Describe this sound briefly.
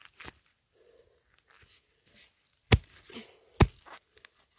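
Fresh bamboo shoots being handled and peeled: husk sheaths tearing and crackling.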